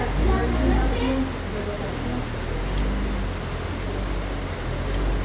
Fontibón, Bogotá, Colombia - About to rain
11 May 2013, ~17:00